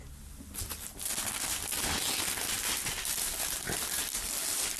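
Plastic shrink-wrap film being pulled off an LP record sleeve and crumpled. It makes a dense crinkling and crackling that starts about a second in.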